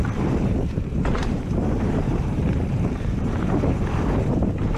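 Mountain bike riding fast down a dirt trail: wind buffeting the action-camera microphone over a steady rumble of tyres on the dirt, with a few sharp knocks and rattles as the bike hits bumps.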